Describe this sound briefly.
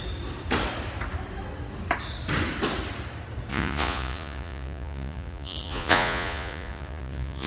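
A squash ball being struck and hitting the walls of a neighbouring court.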